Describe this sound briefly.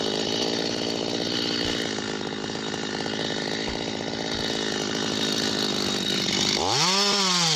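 Stihl two-stroke chainsaw cutting into a coconut palm trunk.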